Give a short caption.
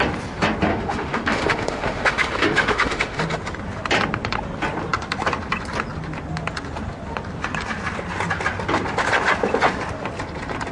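Quail dustbathing in a plastic tray of sand.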